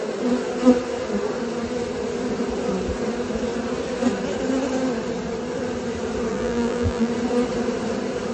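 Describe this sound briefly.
A swarm of honeybees at the hive entrance buzzing in a steady hum, typical of young bees making orientation flights. A few short low thumps cut through the hum.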